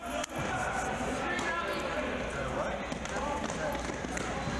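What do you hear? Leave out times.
A basketball being dribbled on a hardwood gym floor, with voices of players and onlookers.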